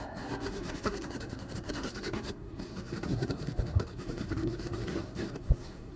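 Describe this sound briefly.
Continuous scratchy sketching sounds, like a pencil rubbing and scribbling across paper.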